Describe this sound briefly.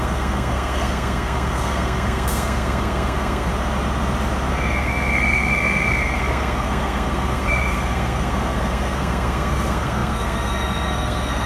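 Intercity 125's Class 43 diesel power cars idling steadily with the train standing at the platform, a constant low rumble and hum.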